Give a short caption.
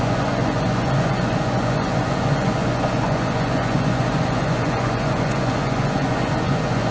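Steady low hum with a light hiss from a kitchen stove area, a gas burner lit under a wok of thickening sauce; no separate stirring or sizzling sounds stand out.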